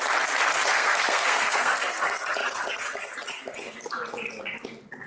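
Audience applauding, dense and steady at first, then thinning out and dying away from about two seconds in.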